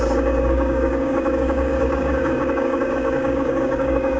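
Vibration platform (vibropod) running with a steady mechanical hum and a low rumble as it shakes a person's elbows resting on it.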